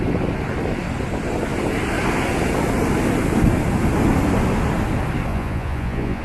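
Storm surf breaking over rocks and surging up against a stone seawall: a steady rush of water that swells through the middle, with wind buffeting the microphone. A single sharp thump about three and a half seconds in.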